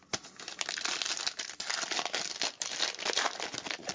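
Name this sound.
card pack wrapper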